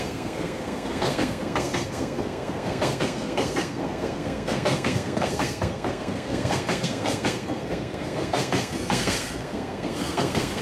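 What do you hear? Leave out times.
Long container freight train passing at speed, its wagon wheels clattering over the rail joints in repeated knocks under a steady rumble.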